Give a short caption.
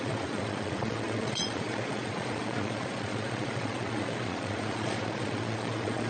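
Machete chopping into green wood.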